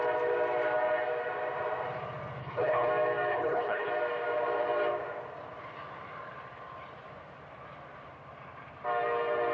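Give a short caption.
Norfolk Southern locomotive NS 6921's multi-chime air horn sounding a series of long blasts for a grade crossing, five in all. The third and fourth blasts follow almost back to back. A low engine rumble runs underneath.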